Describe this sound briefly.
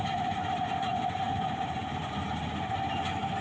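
Malkit 997 combine harvester running as it cuts through standing crop: a loud, steady drone of engine and threshing machinery with a steady high whine over it.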